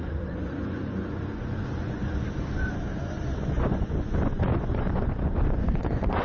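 Suzuki 300 hp outboard motor running on a speedboat under way, growing louder. Wind buffets the microphone more and more heavily from about three and a half seconds in.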